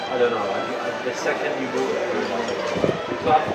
Frederick Gardens, Brighton, UK - Coffee